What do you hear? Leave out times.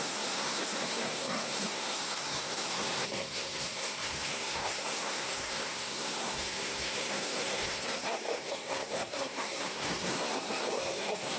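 High-pressure washer jet spraying water onto a foamed car's bodywork to rinse off the foam: a loud, steady hiss of spray whose tone shifts now and then as the jet moves over the panels and the ground.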